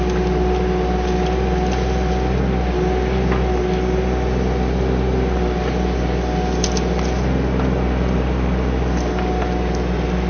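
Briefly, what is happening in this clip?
KYMRON ZX22D mini excavator's diesel engine running steadily under load while it digs. A higher whine from the hydraulics strengthens and fades several times as the arm is worked.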